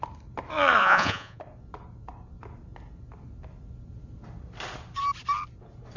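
A person's voice gliding downward in pitch, like a sigh, about a second in, followed by scattered soft clicks and knocks and a short rustling noise near the end.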